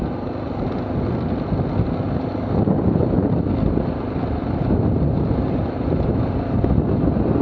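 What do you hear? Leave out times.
Off-road motorcycle running at low speed, with wind rumbling steadily on the microphone.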